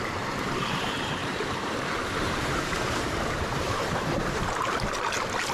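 Steady rush of a small creek's fast water running over rocks, with a few short sharp sounds near the end.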